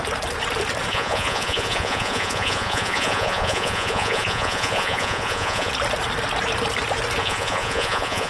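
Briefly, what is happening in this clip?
Steady trickling and splashing of water in a small backyard pond, from a pump-fed fountain spray and a frog-shaped spitter pouring a thin stream into the water.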